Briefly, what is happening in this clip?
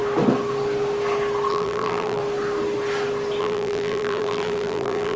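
A steady, even hum on one pitch.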